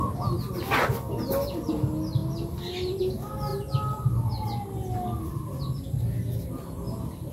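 Small birds chirping in short, quick chirps again and again, with a longer, lower gliding call in the middle.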